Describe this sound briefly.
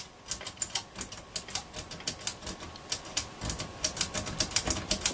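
Push-button switches on a Hacker Super Sovereign RP75 transistor radio being pressed over and over, clicking, working in the squirt of lubricant just given to them.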